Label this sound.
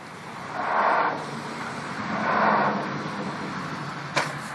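baby walker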